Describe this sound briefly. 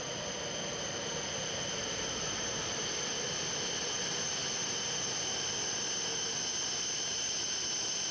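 E7/W7-series Shinkansen train pulling into the station as it slows, growing steadily louder as it nears. A whine falls slowly in pitch as the train slows, over a steady high-pitched squeal.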